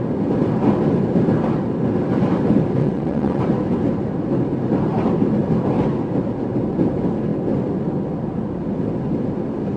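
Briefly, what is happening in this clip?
Road noise inside a moving car: a steady rumble of tyres and engine.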